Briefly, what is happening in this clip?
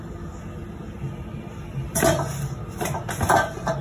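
Sharp knocks and clatter of kitchen things being handled and set down: a rolling board and utensils on a stone counter.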